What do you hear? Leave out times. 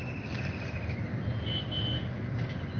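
Young chickens peeping faintly.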